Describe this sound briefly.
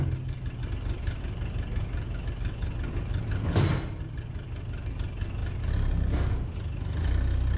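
Backhoe loader's engine running under load as its bucket pushes a box truck body up onto a trailer.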